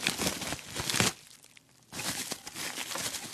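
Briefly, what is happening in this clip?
Packaging being handled and unwrapped: crinkling and rustling in dense bursts.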